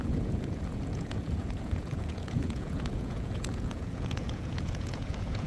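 Rain falling, with scattered drops ticking close by, over a low wind rumble on the microphone.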